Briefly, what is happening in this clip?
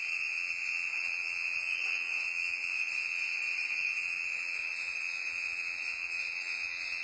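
A loud, steady high-pitched tone with fainter overtones above it, held unbroken throughout.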